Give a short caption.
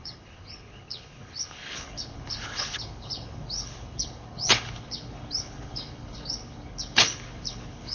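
A high-carbon steel bolo machete chopping through weeds and brush.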